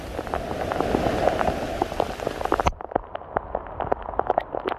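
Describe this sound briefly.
Heavy rain falling, with many close raindrop taps over a steady hiss.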